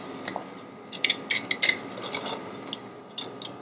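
Scissors cutting patterned paper: faint, irregular snips as the blades close in short strokes around a small cut-out shape.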